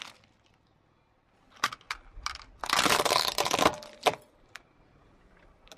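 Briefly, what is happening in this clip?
A car tyre rolling over and crushing plastic toys and other objects on asphalt, one after another.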